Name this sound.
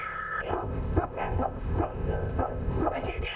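dog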